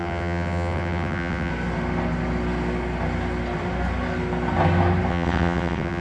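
Diesel engine of a Wacker Neuson 6503 wheeled excavator running steadily while its hydraulic arm swings a paver-laying clamp, with a brief louder burst of noise about five seconds in.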